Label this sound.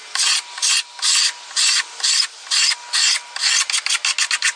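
wood shaving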